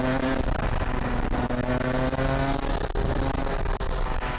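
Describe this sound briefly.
Rotax Max 125 single-cylinder two-stroke kart engine heard close up from on board while lapping, its pitch repeatedly rising and falling as the revs climb on the straights and drop into the corners.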